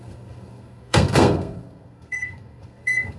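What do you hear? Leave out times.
Panasonic 1200-watt microwave oven.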